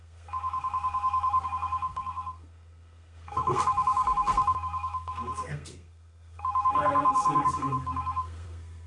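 A telephone ringing with a rapid two-tone trill, each ring lasting about two seconds with a second's gap between. Three full rings sound, and a fourth begins near the end.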